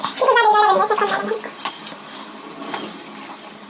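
A cat meows once, a single call of about a second that falls in pitch, just after a metal ladle clinks against a steel pan.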